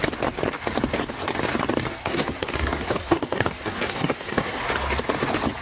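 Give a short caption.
Cabbage frying in oil in a small camp pan on a gas canister stove: steady crackling and sizzling.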